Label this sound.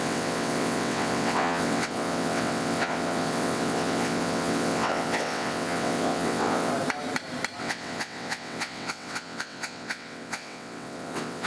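hammer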